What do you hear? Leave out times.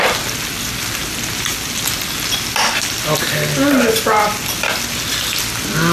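Meat sizzling steadily on a Korean barbecue grill, with irregular sharp clicks of metal tongs against the grill and pan as food is turned and served.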